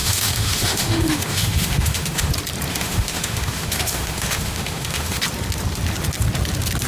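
People and a corgi walking on a paved path: irregular light clicks and scuffs of footsteps and the dog's claws on the pavement.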